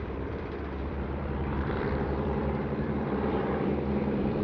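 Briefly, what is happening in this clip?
Piston engines and propellers of de Havilland Tiger Moth biplanes, the Gipsy Major four-cylinder inline engines running as the aircraft fly past, their overlapping notes shifting in pitch.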